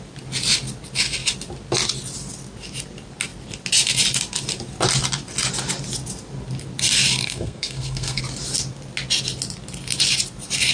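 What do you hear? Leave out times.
Folded paper origami modules being handled and pushed into place one after another: faint, irregular crisp paper rustles, scrapes and clicks.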